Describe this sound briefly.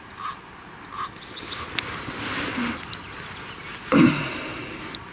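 Crickets chirping in rapid pulsed trills, with rustling and small clicks of handling.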